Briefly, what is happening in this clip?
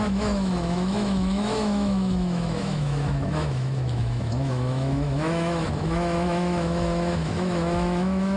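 Race car engine heard from inside the cockpit, revving up and dropping back again and again as the car accelerates and slows through a slalom course.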